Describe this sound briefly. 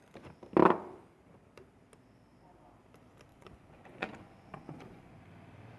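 Handling noise at a workbench during circuit-board soldering.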